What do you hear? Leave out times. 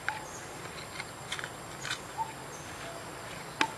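Outdoor forest ambience.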